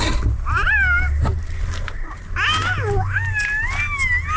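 An animal calling with high, wavering cries: two short ones, then a long drawn-out one near the end.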